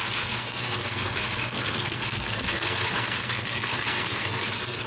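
Shoestring potato sticks pouring out of a plastic bag onto a pan of melted cheese: a steady, dry rattling hiss of many small pieces landing, over a low steady hum.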